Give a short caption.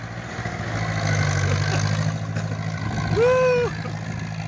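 Ursus C-360 tractor's four-cylinder diesel engine running hard as the tractor is thrown round in tight turns on dry stubble.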